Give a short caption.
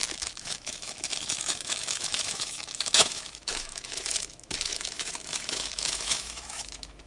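Plastic bread wrapper being opened and crinkled as the roll is pulled out.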